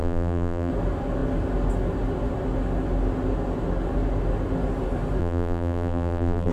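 Pork pieces frying in an aluminium pot on a stove, heard as a steady low rumble. A short rising tone comes in near the end.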